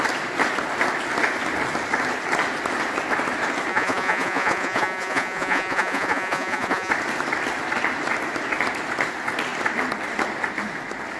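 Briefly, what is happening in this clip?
Congregation applauding.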